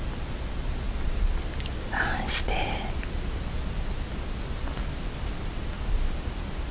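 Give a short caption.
Steady, even hiss of background noise.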